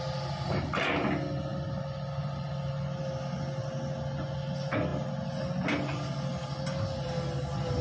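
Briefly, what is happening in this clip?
Heavy diesel engines of a Hitachi 200 excavator and a Caterpillar D6G bulldozer running steadily under a steady higher hum, with about five sharp knocks.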